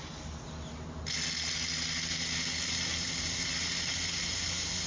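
A steady hiss, starting about half a second in, of air blown by mouth into the top hole of a Honda GCV190 pressure washer's fuel tank, forcing leftover gasoline out through the fuel line.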